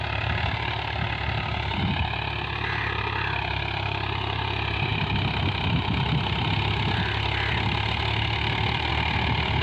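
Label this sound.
tractor engine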